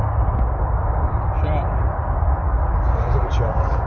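Steady low rumble of wind on the microphone on an open golf course, with no distinct event standing out.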